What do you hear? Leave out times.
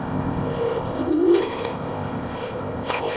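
Street noise heard from a moving e-bike, with a steady rush of wind and road noise.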